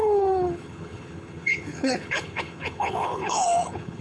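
A baby laughing in a run of short, quick bursts, after a long falling voice sound at the start.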